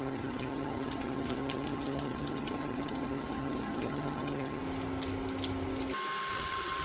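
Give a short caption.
Pieces of vegetarian mock meat frying in hot oil in a pan, a steady sizzle full of fine crackles, over a steady hum.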